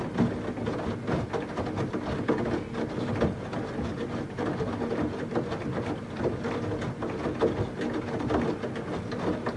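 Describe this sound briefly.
Samsung WD90K6B10OW washer-dryer running a wash cycle: a steady motor hum under many small irregular knocks from the tumbling drum and load.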